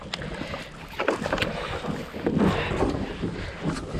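Handling noise in a plastic kayak while fighting a hooked bass with rod and reel: irregular knocks and scrapes, with water sloshing and wind on the microphone, and a sharper knock near the end.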